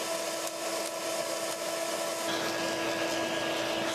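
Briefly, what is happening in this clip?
Shop vacuum running steadily with a whine, its hose nozzle drawn along the windshield cowl channel to suck out pine needles and dirt.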